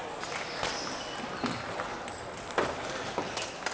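Table tennis ball clicking off paddles and the table during a rally, the loudest hit about three seconds in, followed by a few quicker clicks near the end.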